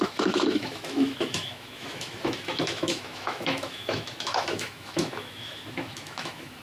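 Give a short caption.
Handling noise close to the microphone.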